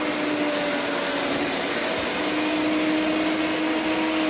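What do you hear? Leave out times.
Hoover Power Scrub Elite carpet cleaner with its hard-floor attachment running over a hard floor: a steady motor whine over a rush of suction.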